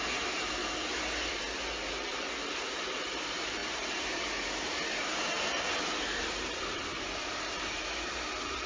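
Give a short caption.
Handheld hair dryer running steadily on wet hair.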